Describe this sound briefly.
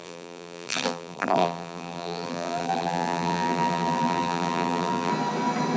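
Electric lift motors of an Autonomous SmartDesk sit-stand desk whining as the desk rises.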